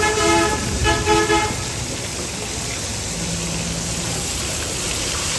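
A vehicle horn honks on a steady chord of several pitches: a held blast, a short break, then a shorter blast that ends about one and a half seconds in. After it comes a steady background of traffic noise, with a brief low hum in the middle.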